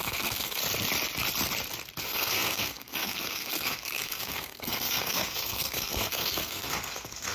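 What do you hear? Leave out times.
Clear plastic packaging crinkling and rustling as hands unwrap and handle it.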